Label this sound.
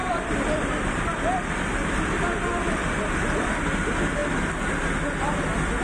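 voices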